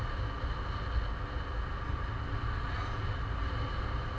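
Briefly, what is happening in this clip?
Steady low rumble of a vehicle driving along a road, with wind and road noise.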